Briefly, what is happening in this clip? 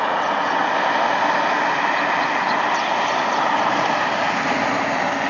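Traffic on a busy highway close by.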